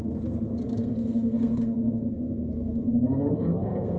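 A car engine running, heard inside the cabin as a steady low hum.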